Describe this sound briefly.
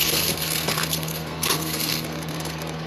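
Plastic zip-lock bags and parts crinkling and rustling in irregular bursts as a gloved hand rummages through a plastic storage bin, over a steady low hum.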